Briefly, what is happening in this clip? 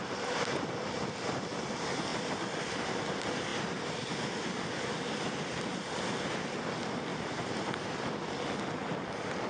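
Wind rushing over the microphone and steady road hiss from riding a bicycle in the rain, with a faint steady hum underneath.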